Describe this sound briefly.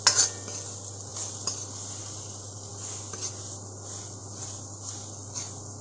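Steel ladle stirring and scraping onions and spices in oil in a steel kadhai, with a faint sizzle and a few sharp metal clinks.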